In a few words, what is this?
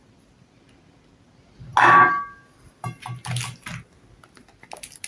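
soap wrapper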